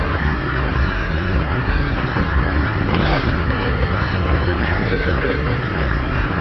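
Steady wind noise on the microphone, with small birds chirping now and then.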